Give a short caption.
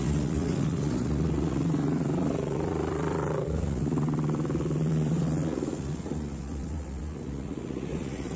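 Street traffic: motorcycle and car engines running steadily.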